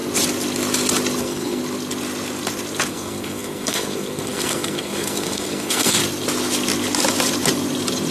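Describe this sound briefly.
Small vivarium waterfall trickling steadily over a low pump hum.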